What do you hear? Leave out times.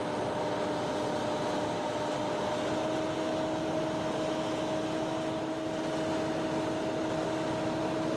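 Vintage combine harvester working a wheat field, its engine and threshing machinery running steadily.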